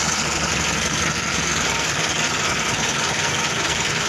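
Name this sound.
diesel engine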